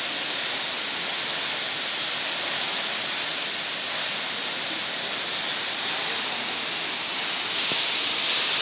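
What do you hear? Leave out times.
Waterfall rushing, a steady hiss of falling water and spray.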